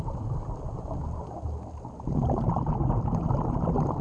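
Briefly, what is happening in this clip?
Scuba diver breathing on a regulator, recorded underwater.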